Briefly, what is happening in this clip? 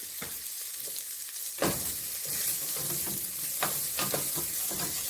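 Diced potato and onion sizzling in oil in a stainless steel pot, a steady high hiss.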